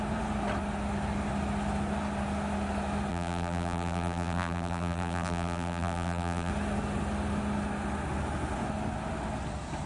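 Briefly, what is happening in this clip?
Volvo EC210BLC excavator's six-cylinder diesel engine running steadily under digging load, its pitch shifting slightly as the hydraulics work. A few sharp knocks of metal and earth come through.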